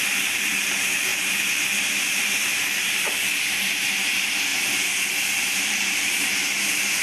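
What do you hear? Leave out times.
Water running and spreading across a flat surface, a constant hiss with a faint low hum beneath it.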